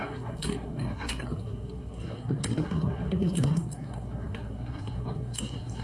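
Close-up mouth sounds of a person chewing soft, chewy chitterlings, with scattered sharp clicks that fit a metal fork tapping a glass bowl. A low hum-like sound, the loudest part, runs from about two to three and a half seconds in.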